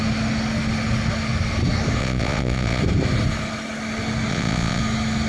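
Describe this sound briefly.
Steady mechanical hum with a constant low drone from the lock bridge's drive machinery as the bridge opens.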